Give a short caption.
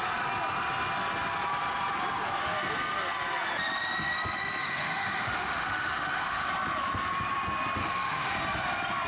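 Live basketball game sound: a ball bouncing on a hardwood gym floor, with players and spectators calling out and talking throughout.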